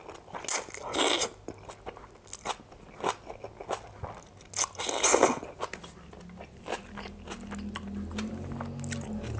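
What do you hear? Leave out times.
Close-miked eating of chicken keema noodles: repeated noodle slurps and wet chewing with sharp mouth clicks, in irregular bursts.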